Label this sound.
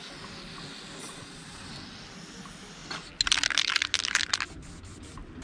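spray can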